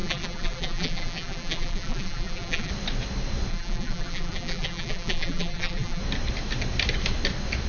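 Typing on a computer keyboard: a quick run of irregular keystroke clicks over a steady low hum.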